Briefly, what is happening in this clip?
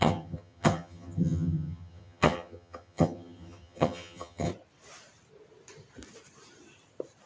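Punch needle stabbing through doubled fabric stretched tight in a wooden embroidery hoop.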